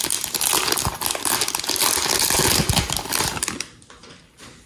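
Foil trading-card pack wrapper being torn open and crinkled by hand; the crackling stops about four seconds in.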